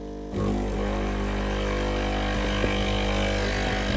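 Ulka EP5 vibration pump in an espresso machine switching on about half a second in and then running with a steady hum, pumping water to the group head: with its new O-ring fitted it builds pressure and water flows.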